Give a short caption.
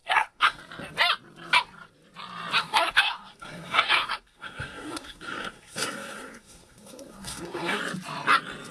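Hound puppies play-fighting: short high yips and barks in quick flurries, mixed with low play growls. Their paws scuffle on newspaper.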